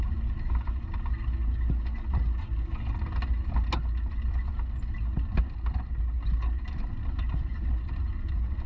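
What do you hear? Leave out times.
Wind buffeting a GoPro's microphone as a beach cruiser bicycle rolls along, a steady low rumble with scattered light clicks and rattles from the bike's metal basket.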